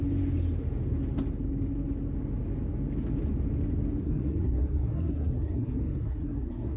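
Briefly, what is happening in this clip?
Truck's diesel engine and tyre noise heard from inside the cab while cruising: a steady low rumble with a humming engine tone that rises and falls slightly.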